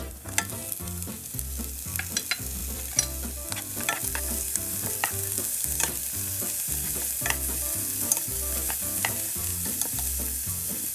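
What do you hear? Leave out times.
Sliced onions and julienned carrots sizzling in hot oil in a nonstick pot while a wooden spatula stirs and tosses them, with many short scrapes against the pan.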